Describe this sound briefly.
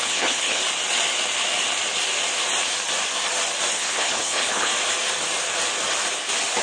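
Ground onion paste sizzling in hot oil with cumin and mustard seeds in a stainless-steel kadai, a loud, steady frying hiss as the wet paste hits the oil, with a steel ladle stirring and scraping the pan now and then.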